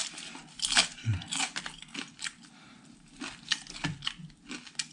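Close-up crunching and chewing as a crispy fried snack is bitten and chewed: a string of sharp, irregular crunches, the loudest near the start and about a second in.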